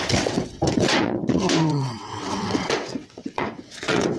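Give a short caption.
Irregular knocking, clattering and scraping as old clay roof tiles and a sheet of metal roof flashing are handled and shifted.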